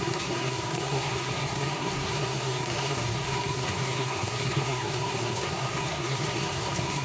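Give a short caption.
Steady hum of a motor-driven fan, such as a kitchen extractor, running unchanged, with a low drone and a thin constant whine above it.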